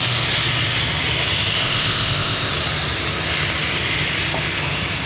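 Onions with garlic and crushed ginger frying in hot mustard oil in a pan: a steady sizzle that slowly grows a little quieter.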